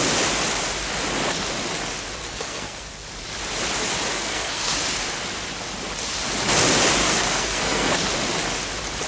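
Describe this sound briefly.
Sea waves washing, a rushing noise of water that swells and eases several times.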